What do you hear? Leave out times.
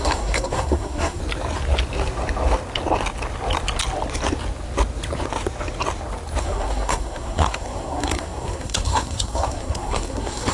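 Close-miked chewing and biting with many crunchy bites, someone eating grilled pork belly with minari.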